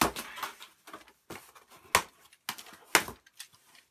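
A corrugated cardboard shipping box being pulled and torn open by hand: about half a dozen sharp scrapes, rips and knocks of cardboard, spaced irregularly.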